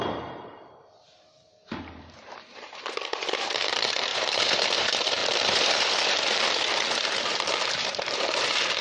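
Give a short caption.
About 5 kg of crushed stone poured from a plastic crate into a bait boat's hopper: a long rattling clatter of stones, in several pours with short breaks, as the hopper is loaded for a capacity test. Two short knocks come before the pouring starts.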